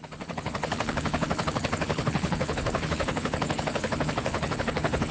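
Helicopter rotor blades beating in a fast, steady rhythm of about nine beats a second, fading in at the start and then holding steady.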